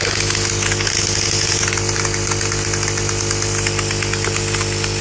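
Aquarium air pump humming steadily while it drives a mist coolant spray nozzle. The nozzle hisses and sputters in rapid ticks, strongest in the first couple of seconds and fading after. The air pressure and velocity are too low, so it drips rather than forming a fine mist.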